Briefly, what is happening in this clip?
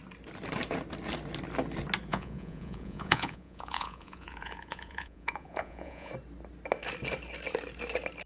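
Kitchen clatter while making coffee: a spoon clinking and scraping against cups and a tumbler, in scattered sharp knocks, over a steady low hum.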